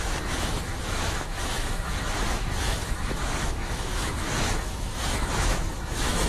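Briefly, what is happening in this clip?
Steady wind noise on the microphone.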